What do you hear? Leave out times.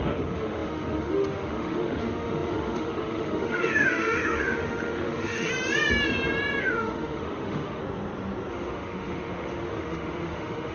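R62A subway car running through a tunnel, with a steady rumble and rattle of wheels on track.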